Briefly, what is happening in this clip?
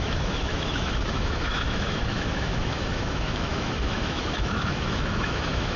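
Steady wind noise on the microphone over small waves lapping against rocks at the water's edge.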